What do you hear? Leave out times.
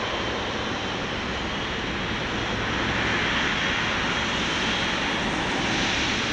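Boeing 777-200LR's GE90 turbofan engines running at low taxi power as the airliner rolls by.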